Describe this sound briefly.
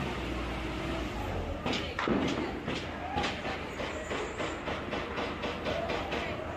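Distant gunfire from the hillside.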